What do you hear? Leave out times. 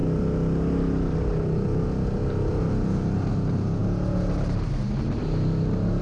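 Rally-raid car engine running hard under load, its revs rising and falling.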